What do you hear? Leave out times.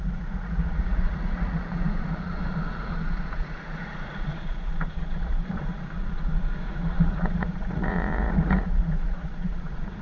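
Off-road vehicles driving slowly along a muddy track.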